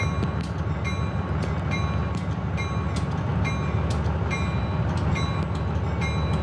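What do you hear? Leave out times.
Small diesel switcher locomotive running as it creeps toward the listener.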